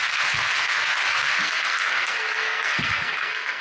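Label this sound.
crowd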